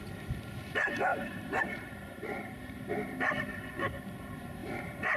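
A dog barking about six times in short, separate barks, three of them louder than the rest.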